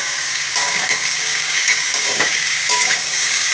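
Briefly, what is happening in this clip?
Beetroot and carrot strips frying in hot oil in an aluminium kadai, sizzling steadily, with a metal spatula scraping and clicking against the pan as they are stirred.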